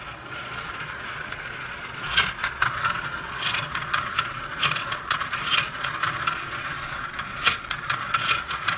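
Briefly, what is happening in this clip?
Glass marbles rolling round the plastic funnel bowls of a toy marble run, a steady rolling whir broken by many irregular sharp clicks as marbles knock together and drop through the holes onto the pile of marbles below.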